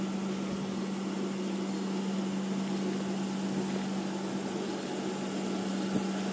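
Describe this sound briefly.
A city bus close by, probably a Moscow electric bus.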